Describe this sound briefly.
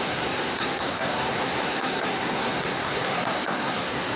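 Basset hound scratching its neck with a hind leg.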